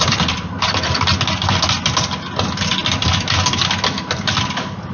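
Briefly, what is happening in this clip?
Typing on a computer keyboard.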